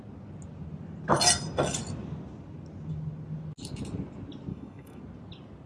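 Two sharp clinks about half a second apart: a chef's knife striking a plate as chopped pineapple is scraped off it. A few faint clicks follow later.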